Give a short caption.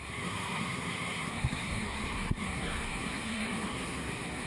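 Motorboat running at speed.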